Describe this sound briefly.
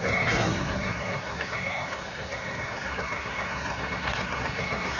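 Isuzu Deca truck's reverse alarm beeping faintly, a short high beep repeated at an even pace, over the low running of its diesel engine.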